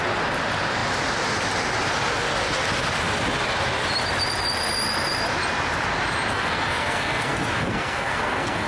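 Steady vehicle noise, an even drone without pauses.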